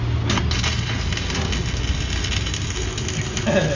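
Electric arc welding on the car's frame: the arc strikes about half a second in and then crackles and spits steadily as an engine mount is welded on.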